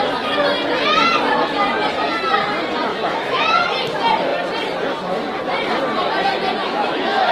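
Several voices chattering and calling out over one another, from players and spectators at a youth football match, with a few louder shouts about one and three and a half seconds in.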